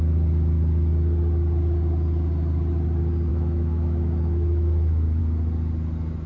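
Cargo ship's engine droning steadily, heard from inside the vessel, with a deep hum and several higher steady tones. A higher tone drops away about five seconds in, and the sound eases slightly near the end.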